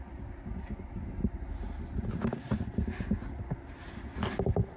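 Handling noise from the phone camera: a low rumble with several knocks and bumps, the loudest a quick cluster of three near the end, and some soft fabric rustling in between.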